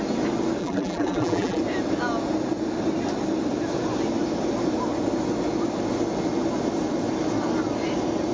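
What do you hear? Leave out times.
Steady drone inside an airplane cabin in flight: engine and air noise with a strong low hum that holds level throughout.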